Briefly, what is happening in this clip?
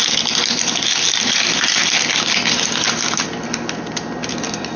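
Dry, papery onion skin being peeled off by hand.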